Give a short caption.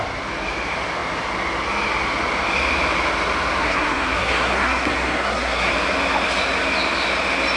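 DD16 diesel-hydraulic locomotive running light as it pulls away, its engine and running noise slowly fading, with a steady high wheel squeal on the curved station track.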